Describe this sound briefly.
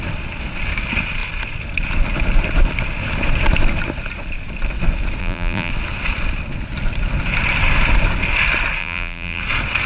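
Wind noise on an action camera's microphone during a ski run, with the hiss of skis sliding over snow.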